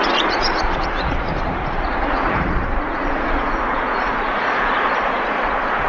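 Outdoor hilltop ambience: a steady wash of distant background noise, with birds chirping briefly at the start. Uneven low rumbles of wind buffet the microphone through the middle.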